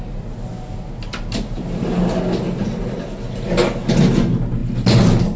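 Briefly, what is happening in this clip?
Elevator door sliding and banging shut: a couple of clicks, a rumbling slide.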